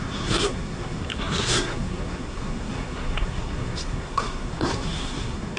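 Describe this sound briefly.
Eating sounds: a wooden spoon scraping and clicking against a plastic takeout bowl of soup curry and a bowl of rice, with chewing.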